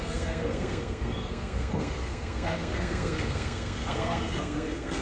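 Several people talking over a steady low rumble of vehicle engines.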